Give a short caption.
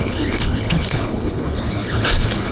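Handling noise: a few light clicks and rubbing as a fleece sleeve and hand brush against the camera while the fishing rod and reel are held, over a steady low hum.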